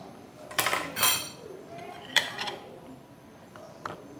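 A knife scraping and clinking against a ceramic plate while cutting a slice from a cake and lifting it out: a few short clinks, the loudest about a second in and another about two and a half seconds in.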